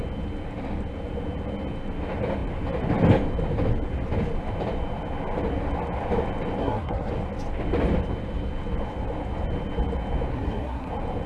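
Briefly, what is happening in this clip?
Cabin running noise of a JR 681 / Hokuetsu Express 683 series limited-express electric train at speed.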